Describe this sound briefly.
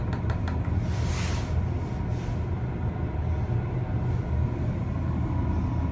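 JES passenger elevator car travelling upward: a steady low rumble and hum of the ride.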